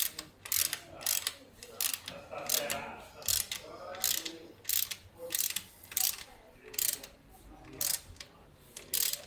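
Ratchet wrench clicking through short strokes: sharp, uneven clicks about two a second.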